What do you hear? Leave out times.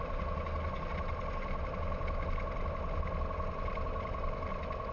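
Single-engine light aircraft's piston engine and propeller running steadily, heard up close at the cowling as the plane rolls along the runway. The pitch holds level, with no rise to a takeoff power run.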